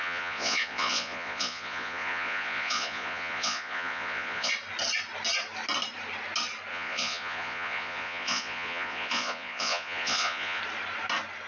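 Shredded cabbage sizzling as it stir-fries in a stainless steel wok, with a metal spatula scraping and clanking against the pan in quick, irregular strokes.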